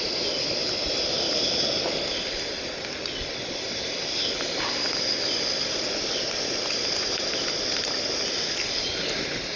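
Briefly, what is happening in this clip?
Chopped onion and green chillies frying in hot oil in a kadhai: a steady sizzle with small scattered crackles and clicks.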